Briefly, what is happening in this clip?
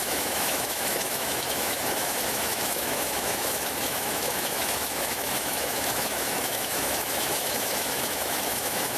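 Steady heavy rain falling and splashing, with water streaming off a roof edge.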